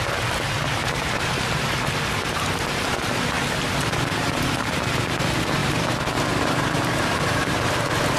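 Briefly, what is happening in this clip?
Steady rain falling, with many separate sharp drop hits scattered through it.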